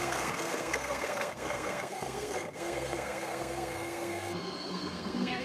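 Countertop blender running at full speed, blending a smoothie of still-frozen peach chunks with yogurt and milk. It starts suddenly just after the start and runs steadily until just before the end.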